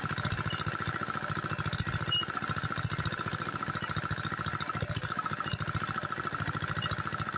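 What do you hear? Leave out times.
Small single-cylinder diesel engine running steadily with rapid even firing pulses, belt-driving an irrigation water pump while the pump is being primed.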